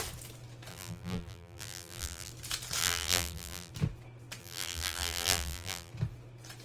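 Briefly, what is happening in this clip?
Foil trading-card pack wrappers crinkling and tearing as the packs are handled, slit open and pulled apart, in irregular bursts. A steady low hum runs underneath.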